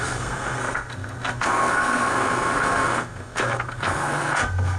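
A small motor whirring for about three seconds with a steady whine, then stopping, with a few sharp clicks scattered through.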